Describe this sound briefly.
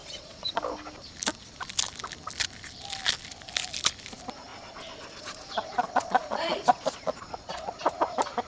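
A flock of chickens clucking in a pen, with many sharp clicks scattered through.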